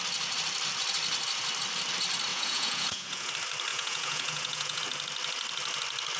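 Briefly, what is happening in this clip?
Automatic lathe running, cutting bush bearings with coolant flooding the tool.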